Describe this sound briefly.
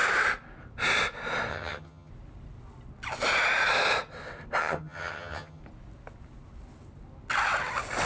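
A man breathing hard through a set of band-resisted squats.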